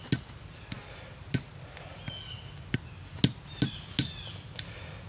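Hard shell of a roasted shagbark hickory nut being struck and cracked by hand: about nine sharp knocks, irregularly spaced.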